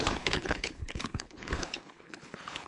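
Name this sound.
rustling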